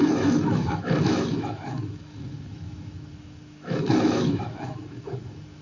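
The MGM lion's roar, played back from a VHS tape: two roars, the second starting about three and a half seconds in.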